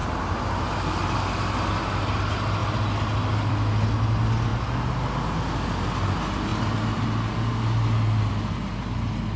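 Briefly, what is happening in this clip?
CPH rail motor pulling away from the platform: its engine runs with a steady low hum over wheel-and-rail noise.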